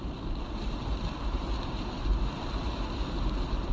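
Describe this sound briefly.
Steady road and wind noise of a car driving at speed in strong typhoon winds, with a constant deep rumble.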